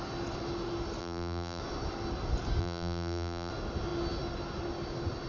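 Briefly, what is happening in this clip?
Air Force One, a VC-25A Boeing 747, taxiing on its four turbofan engines at low power: a steady jet whine over a constant hum.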